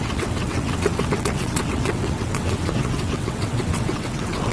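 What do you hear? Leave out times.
Guinea pig chewing fresh cilantro and dill stems: faint, rapid crunching clicks from its teeth, going on steadily.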